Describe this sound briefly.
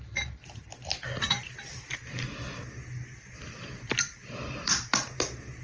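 Kitchen handling sounds: sharp clicks and taps as eggs are cracked and worked with a fork in a glass bowl.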